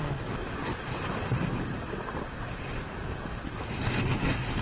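Wind buffeting the microphone over the wash of surf, with a short knock about one and a half seconds in and another near the end.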